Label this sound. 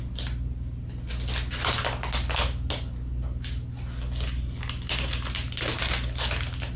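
plastic bag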